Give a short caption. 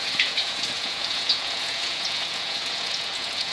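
Batter-coated tempe slices deep-frying in hot oil in a wok.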